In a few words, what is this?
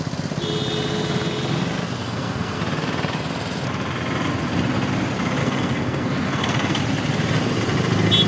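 engine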